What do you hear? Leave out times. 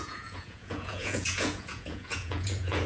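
Two people eating with spoons: spoons clinking against bowls, slurping soup from spoons and chewing, in short irregular bursts.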